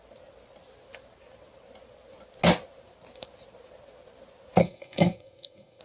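Black Sharpie ultra-fine felt-tip marker dabbing and rubbing on paper, over a faint steady hum. There is one sharp knock about two and a half seconds in and two softer knocks about four and a half seconds in.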